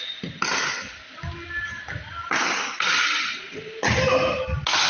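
Pickleball rally: a paddle hitting the plastic ball again and again, about six sharp hits spread through the stretch, each echoing in the gymnasium.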